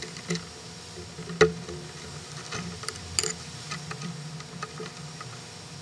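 Light clicks and taps of a kayak's sail rigging and fittings being handled, with one sharper knock about a second in and a small cluster of clicks a little later.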